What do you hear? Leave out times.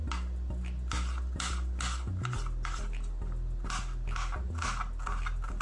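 Chef's knife chopping a red bell pepper on a plastic cutting board.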